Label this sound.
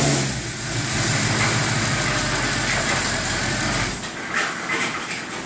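car engine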